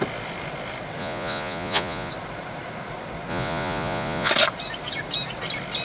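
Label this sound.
bird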